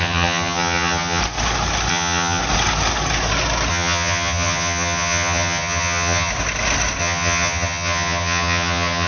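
Combine harvester running steadily under load as its unloading auger pours threshed wheat grain from the spout into a trailer, a dense even machine noise without pauses.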